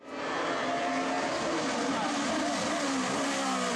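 Race car engine running hard at high revs, cutting in suddenly right at the start; its pitch wavers and slides slowly down.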